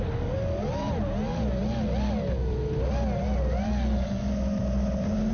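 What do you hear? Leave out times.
Brushless motors of an Eachine Wizard X220S FPV racing quad (T-Motor F40 Pro II) whining, their pitch wavering up and down with throttle over a low rushing noise.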